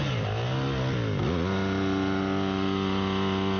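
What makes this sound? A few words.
motorcycle engine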